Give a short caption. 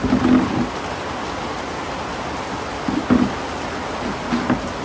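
Heavy rain falling steadily, a constant hiss.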